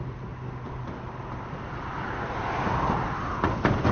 Près de la passerelle cycliste, un peut plus loin un groupe de cyclistes anglais répare une crevaison. Beaucoup de trottinettes électriques aussi maintenant sur cette piste.